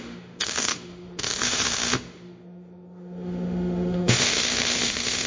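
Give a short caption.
Stick welding arc.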